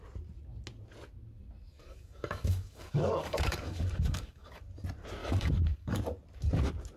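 Knocks, bumps and scraping rustles of someone squeezing through a narrow cellar entrance, starting about two and a half seconds in after a quiet stretch, with the loudest knock a second later.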